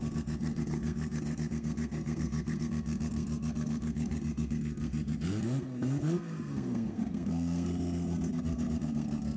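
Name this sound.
car engine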